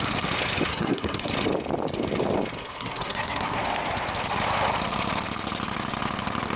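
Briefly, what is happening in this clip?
Moto Guzzi V-twin motorcycle pulling away and accelerating up through the gears, the engine pitch rising and dropping with each shift.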